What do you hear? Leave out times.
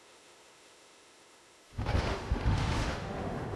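Steady rain falling.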